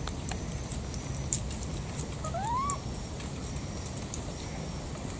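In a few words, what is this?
monkey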